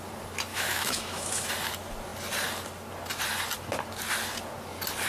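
Grooming brush raking through a cat's fur: a series of short, soft scratchy strokes, a few a second, with a couple of light clicks.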